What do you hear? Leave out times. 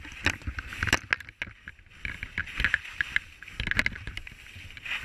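Skis scraping and carving over packed snow: a continuous hiss that swells and fades with the turns, dotted with sharp clicks and knocks, over a low rumble of wind on the microphone.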